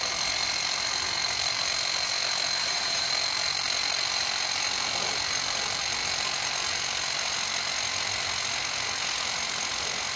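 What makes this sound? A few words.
power drill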